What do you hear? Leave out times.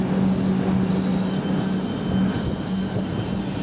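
Metro Trains Melbourne electric suburban train running along the platform.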